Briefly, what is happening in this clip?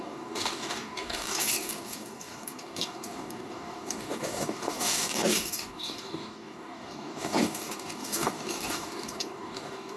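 Keys jangling on their ring and a key scraping at the packing tape of a cardboard shipping box, among irregular knocks and rustles of the box being handled.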